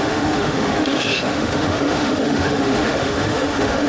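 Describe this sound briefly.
Steady rush of flowing river water, with a couple of faint clicks.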